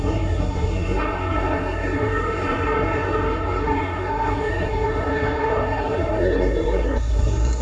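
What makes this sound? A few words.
diesel locomotive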